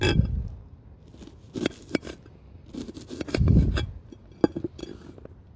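Camp cooking gear being handled: scattered clinks, knocks and scrapes of pans and utensils, with two louder low thuds, one just after the start and one around three and a half seconds in.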